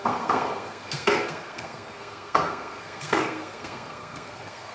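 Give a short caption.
Metal clanking: about eight sharp knocks at uneven spacing, each ringing briefly, as a wide steel band saw blade is handled on its stands at the saw filer.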